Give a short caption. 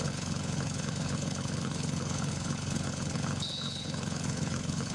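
Portable fire pump's engine running at a steady idle, a loud continuous hum.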